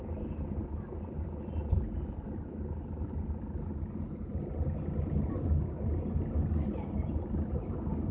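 Bus and traffic engines running in floodwater: a steady low noise with no clear pitch, and one brief knock about one and a half seconds in.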